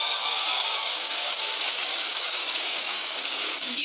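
Large audience applauding, a dense steady clapping noise.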